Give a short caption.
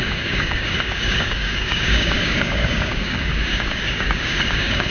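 Wind buffeting a GoPro's microphone on a horse being ridden across open sand, a steady low rumble and rush, with the horse's hoofbeats on the firm sand as many small knocks beneath it.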